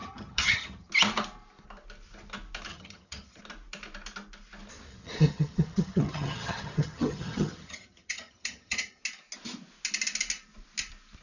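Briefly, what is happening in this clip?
Bicycle chain being handled and fed onto the drivetrain.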